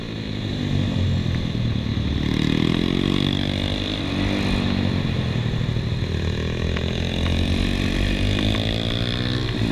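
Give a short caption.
Kawasaki KLX110 mini bike's single-cylinder four-stroke engine, fitted with a 143 cc big-bore kit, ridden hard on track: the revs climb and drop off again and again as it accelerates out of corners and backs off into them.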